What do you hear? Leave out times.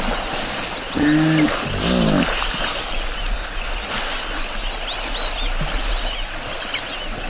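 Hippos of a pod calling.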